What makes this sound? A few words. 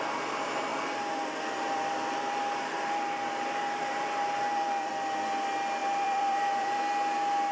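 vacuum cleaner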